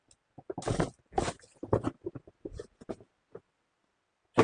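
Tissue paper crinkling and cardboard shoe boxes being handled, with lids lifted and boxes shifted, in an irregular run of short rustles and scrapes and a louder scrape near the end.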